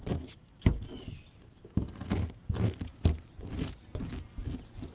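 A metal spoon scraping the scales off a bluegill from tail toward head, in a run of short, irregular scraping strokes.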